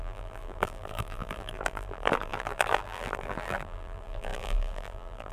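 Cardboard box and plastic wrapping being opened and handled: rustling and crinkling with scattered clicks and taps, loudest about two to three seconds in.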